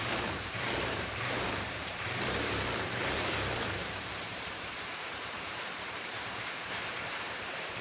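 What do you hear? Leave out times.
A carbureted Honda Vario 110 scooter's single-cylinder four-stroke engine running.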